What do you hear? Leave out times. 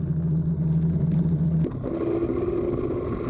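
A rail bike rolling fast along steel rails: its rollers and bicycle tyre make a steady rumble with a droning hum.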